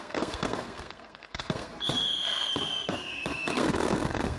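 Aerial fireworks bursting in quick succession, a string of sharp bangs. About two seconds in, a high whistle slides slightly down in pitch for a second and a half, and the bursts thicken into a dense crackle near the end.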